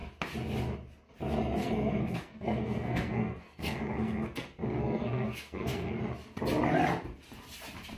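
Labrador play-growling in repeated bouts, about one a second, while tugging on a blanket. The bout near the end is the loudest.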